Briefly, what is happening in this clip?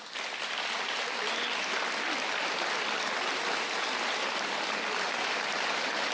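Audience applauding.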